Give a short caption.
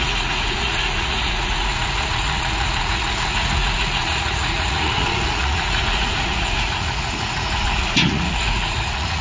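Old cable-operated lattice-boom crawler crane's engine running steadily as it lifts a long steel frame.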